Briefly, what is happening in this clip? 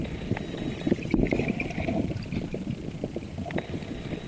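Water noise on a submerged camera as it is moved about underwater: an uneven low rushing and sloshing with scattered knocks and clicks, over a faint steady high tone.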